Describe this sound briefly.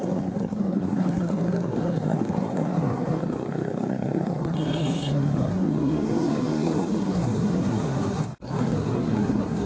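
Motorcycle and scooter engines droning steadily in road traffic, mixed with road and wind noise.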